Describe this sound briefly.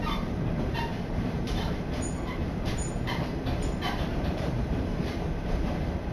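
Train running along the line, heard from inside the passenger car: a steady rumble with many short, irregular clicks from the wheels on the track.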